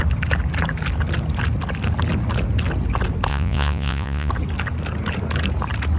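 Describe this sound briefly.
Two pugs lapping cream from glass dessert cups.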